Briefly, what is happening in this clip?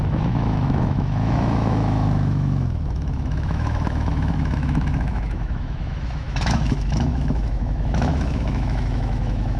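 Harley-Davidson V-twin engine accelerating on the road.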